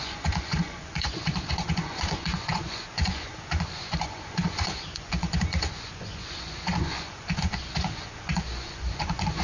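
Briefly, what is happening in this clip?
Typing on the keyboard dock of a Venturer 2-in-1 Windows tablet: quiet keystroke clicks in quick runs with short pauses, a really positive sound from the keys.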